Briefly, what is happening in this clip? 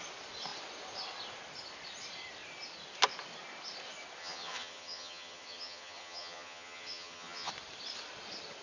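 Many short, high bird chirps, with a couple of lower warbling calls early on, over soft rustling and scraping of a hand digging through potting mix in a plastic wheelbarrow.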